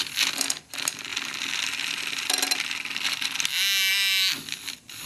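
Battery-powered handheld milk frother running with its whisk churning into a slice of chocolate cake. The result is a harsh, rattling noise, with the small motor's whine coming through clearly about four seconds in.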